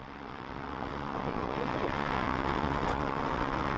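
A car driving past on the street. The noise of its tyres and engine grows steadily louder over about three seconds, then holds.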